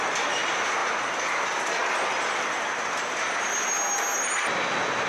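Steady din of truck assembly plant machinery, with a brief high whine about four seconds in.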